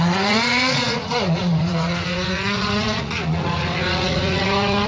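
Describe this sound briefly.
Race car launching from a hill climb start and accelerating hard through the gears: the engine note climbs, drops at each upshift and climbs again several times.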